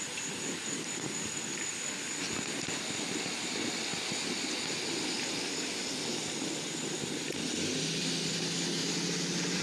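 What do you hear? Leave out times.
Boeing C-17 Globemaster III's four turbofan engines heard from the ground as the jet passes overhead.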